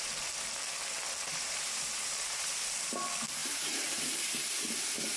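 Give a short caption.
Sliced onions and green chillies sizzling steadily in oil in a black iron karahi.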